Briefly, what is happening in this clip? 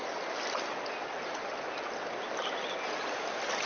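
Steady rush of flowing river water, with a few short faint clicks scattered through it.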